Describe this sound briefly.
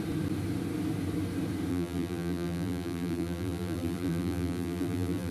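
Steady low hum and rumble of a running kitchen appliance.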